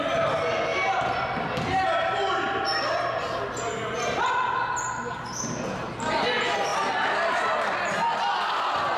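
A basketball dribbled and bouncing on a hardwood gym floor, with shoes squeaking and players' and spectators' voices echoing in the hall; the voices get louder just after five and a half seconds in.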